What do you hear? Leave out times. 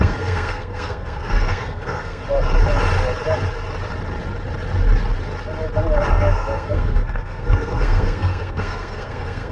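Kawasaki motorcycle engine running while ridden slowly, its pitch rising and falling with the throttle, with wind buffeting the helmet-mounted microphone in surges.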